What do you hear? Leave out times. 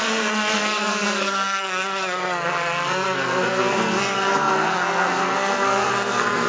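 Several small-engined autocross cars of the up-to-1600 cc standard class racing together on a dirt track, their engines revving at once with pitches climbing and falling as they accelerate and shift.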